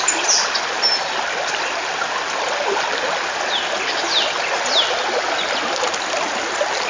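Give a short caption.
Shallow trout stream's water running and trickling steadily. Over it, songbirds call.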